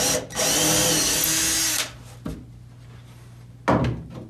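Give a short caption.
Cordless drill boring small pilot holes into a wooden door for solid brass screws: a few short bursts.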